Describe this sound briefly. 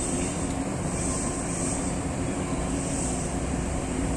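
JNR 115 series electric train standing at the platform, its onboard auxiliary equipment running with a steady hum. Faint short high chirps are heard over it.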